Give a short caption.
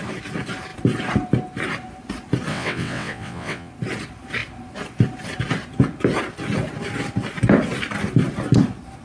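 Long spoon stirring thick quick-bread batter in a plastic mixing bowl: irregular knocks and scrapes against the bowl, with a faint steady hum underneath.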